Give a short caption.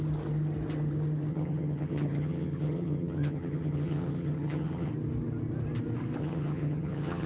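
A motorboat engine running at a steady, unchanging pitch, a low drone, over the wash of small waves.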